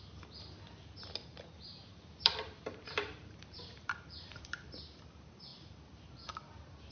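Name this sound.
animal chirps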